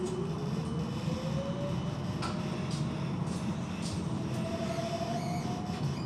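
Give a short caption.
Electric tram accelerating from a stop, heard from inside.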